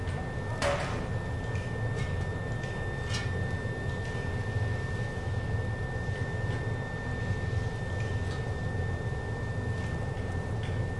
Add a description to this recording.
another recording inside of the steel factory - here: the pour off of the melted steel, soundmap nrw/ sound in public spaces - in & outdoor nearfield recordings